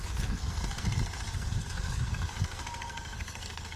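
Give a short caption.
Small engine of a self-propelled reaper-binder running steadily under load as it cuts wheat.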